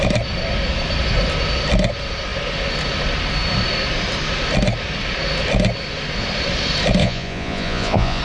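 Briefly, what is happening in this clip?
Jet aircraft engines heard across an airfield.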